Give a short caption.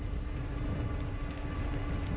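Wind buffeting a handlebar-height action camera's microphone as a bicycle rolls along a paved path, a steady rumble, with a faint hum underneath that slowly drifts in pitch as the riding speed changes.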